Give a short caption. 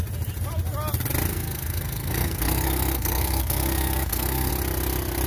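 ATV engines running steadily in deep mud.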